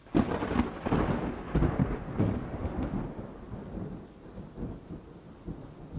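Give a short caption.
Thunderstorm.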